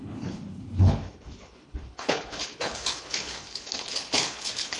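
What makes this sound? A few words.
plastic wrapper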